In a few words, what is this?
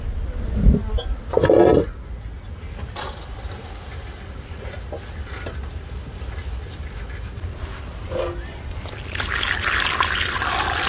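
cow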